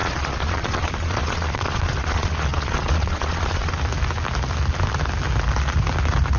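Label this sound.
rain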